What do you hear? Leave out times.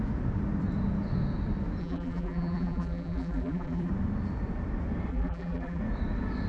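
Underground subway station platform ambience: a steady low rumble and hum that holds at one level throughout, with short high chirps now and then.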